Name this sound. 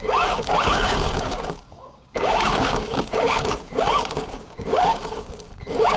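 RC car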